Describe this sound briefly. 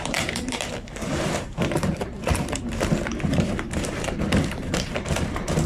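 Thin clear plastic lids being fitted onto disposable aluminium foil pie pans: irregular crinkling and clicking of plastic and foil as the rims are pressed together.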